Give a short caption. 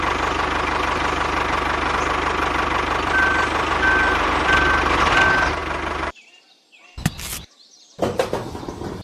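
Small wooden strips set down one after another on a toy trailer bed, about six sharp knocks.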